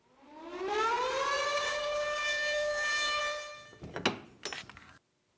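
A siren-like tone that rises in pitch for about a second, holds steady and fades, followed by two sharp hits about half a second apart; then the sound cuts off suddenly.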